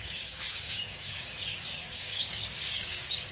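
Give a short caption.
Budgerigars chattering and chirping continuously.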